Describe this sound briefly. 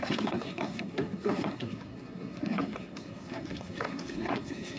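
Irregular knocks, taps and scrapes of a refrigerator's old sealed compressor being handled and worked loose from its mounting, its refrigerant lines already cut.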